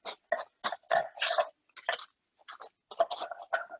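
Kitchen utensils and food being handled at a work counter: a run of short, irregular clicks and scrapes with brief silences between them.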